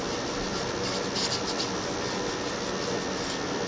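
Wet paintbrush stroking over water-soluble oil pastel on paper: faint, soft brushing strokes, thickest a little after a second in, spreading and blending the pastel with water.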